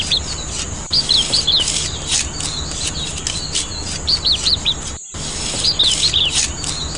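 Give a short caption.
Small trowel scraping and smoothing wet cement, a run of short rubbing strokes broken by a few brief silent gaps, with birds chirping in the background.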